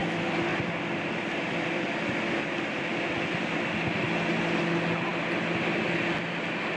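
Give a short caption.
Steady fan drone of the inflation blowers in an air-supported sports dome.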